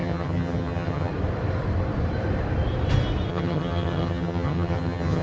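Steady outdoor background rumble of road traffic, with a faint high squeal appearing about halfway through.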